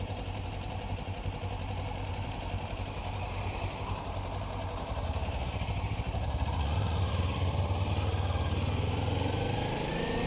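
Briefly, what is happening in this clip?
Motorcycle engine running while riding.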